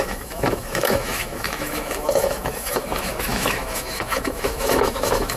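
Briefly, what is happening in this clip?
Irregular clicks, taps and rustles of hands handling the plastic trim around the gear selector and center console of a car interior.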